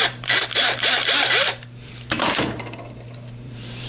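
Ridgid cordless drill/driver driving a screw into the plastic housing of a twist-lock plug in several short trigger pulses, the motor pitch rising and falling with each. A single sharp clack about two and a half seconds in.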